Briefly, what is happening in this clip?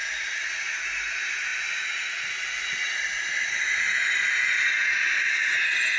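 Paxman Valenta engine sound of an HST power car, played by an ESU LokSound V5 nano DCC decoder through a tiny 9x25 mm sugar-cube speaker in an N gauge model.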